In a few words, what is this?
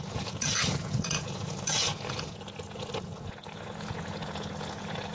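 cooking pot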